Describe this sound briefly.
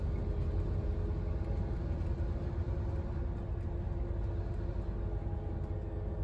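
Scania N230UD double-decker bus heard from inside while under way: a steady low diesel rumble, with a whine from its engine and ZF automatic gearbox that rises and falls in pitch as the bus speeds up and slows.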